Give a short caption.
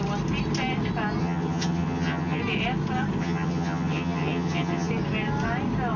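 Steady low drone of a Boeing 737-800's cabin, its CFM56 engines running at taxi power as the jet taxis after landing, with a cabin crew announcement over the PA system.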